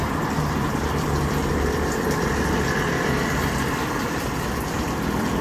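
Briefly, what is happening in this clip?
Steady rushing of running tap water mixed with road traffic at a roundabout.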